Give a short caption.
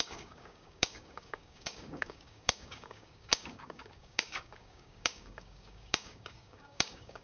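Hand hammer striking a red-hot cleaver blade of plough-disc steel on an anvil.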